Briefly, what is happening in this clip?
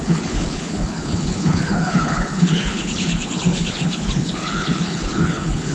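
Outdoor background with a steady low hum and scattered bird chirps.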